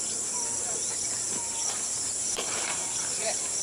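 A cricket bat striking the ball once, a single sharp crack about two and a half seconds in. Under it runs a steady high-pitched insect drone.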